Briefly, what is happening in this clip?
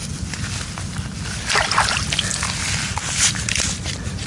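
A hand splashing in shallow lake water at the shore, faint, with a few brief splashes.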